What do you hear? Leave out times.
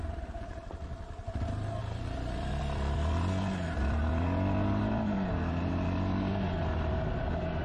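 Yamaha Serow 250's single-cylinder four-stroke engine under way, its revs climbing and dropping in several arcs as the bike accelerates.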